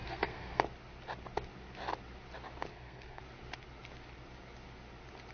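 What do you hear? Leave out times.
A fingertip peeling a warmed adhesive Bible index tab off a thin page.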